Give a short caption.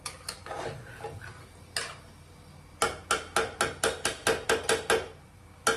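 Metal spoon stirring a spiced chicken mixture in a pressure cooker pot, knocking and scraping against the metal: scattered clanks.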